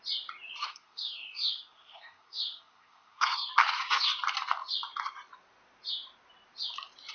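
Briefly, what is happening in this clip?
A small bird chirping over and over in short, high, falling notes.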